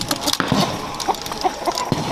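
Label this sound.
gunfire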